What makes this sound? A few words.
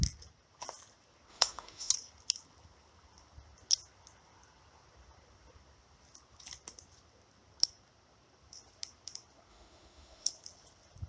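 fishing reel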